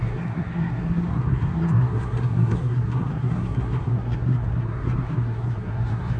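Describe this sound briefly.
Steady low hum and rushing inside a moving cable-car gondola as it climbs along its cable.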